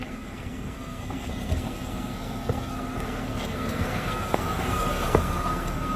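BMW 525i's straight-six engine running as the car creeps over a rough dirt track, with a steady whine and a few sharp knocks from the rough ground, gradually getting louder.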